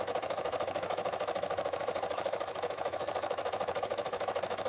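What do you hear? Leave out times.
Brother SE600 embroidery machine running, its needle stitching steadily through the hooped fabric as the embroidery arm moves the hoop.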